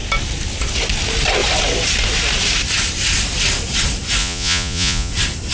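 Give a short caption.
Chicken strips, onions and strawberries sizzling in a metal wok.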